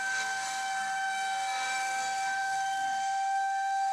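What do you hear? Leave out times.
Federal Signal 2001-130 rotating outdoor warning siren sounding a steady single tone at full speed, its pitch held level. The loudness swells and dips gently as the turning horn sweeps past.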